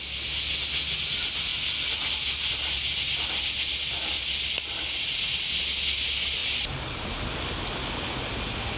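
Cicadas singing in a steady high-pitched chorus, with two sharp clicks, one about half a second in and one about four and a half seconds in. The chorus drops to a quieter level about six and a half seconds in.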